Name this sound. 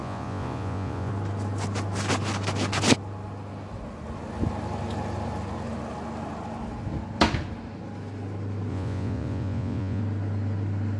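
pot stirring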